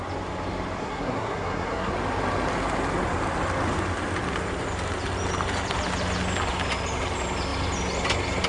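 A road vehicle's engine running steadily and slowly growing louder, with a few birds chirping. There is a sharp knock near the end.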